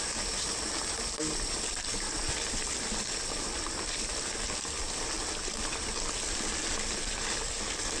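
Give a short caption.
Mountain bike rolling along a trail littered with dry leaves and twigs: a steady crackle from the tyres.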